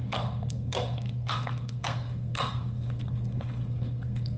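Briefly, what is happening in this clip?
Thick slime being folded and kneaded by hand, giving a run of sharp clicks and pops as pockets of trapped air are squeezed out.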